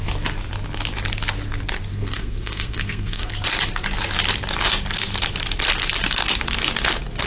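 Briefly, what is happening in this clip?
Packaging crinkling and rustling as it is handled.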